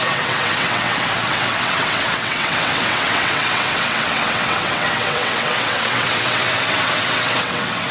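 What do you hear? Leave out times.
Many toy trains running on a large model railroad layout: a steady clatter of wheels on track and whirring of small motors over a constant low hum.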